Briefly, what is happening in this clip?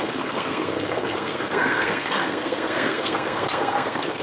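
Kitchen sounds.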